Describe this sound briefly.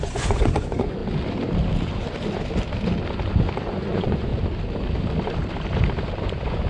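Mountain bike descending a grassy, rocky trail: tyres rolling over rough ground, the bike rattling.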